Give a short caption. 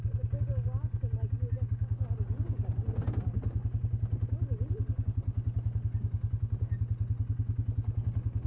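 ATV engine running at a steady low speed as the quad crawls over a rocky trail, a constant low drone that barely changes in level.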